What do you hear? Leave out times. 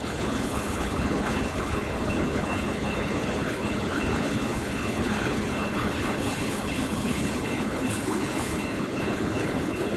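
Double-stack intermodal freight cars rolling steadily past: a continuous rumble of steel wheels on rail, with a thin high tone running through it.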